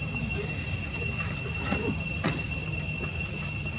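Steady, high-pitched drone of insects, with a single sharp click about two and a half seconds in.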